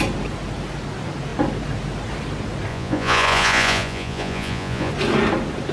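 A crunchy bite into over-toasted bread, loudest a little after three seconds in, with a few faint clicks of tableware around it.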